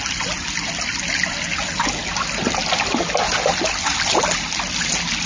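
Shallow creek trickling over stones, with light splashes from a small dog wading through the water around the middle.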